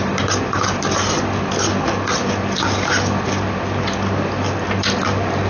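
Close-up eating sounds as a plastic spoon works at a small plastic cup and she eats from it: a string of small clicks and smacks for about three seconds, then one sharp click near the end, over a steady low hum.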